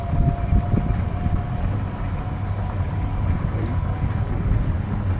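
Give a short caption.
Engine and road noise of an open-sided passenger shuttle as it drives along, heard from a seat on board.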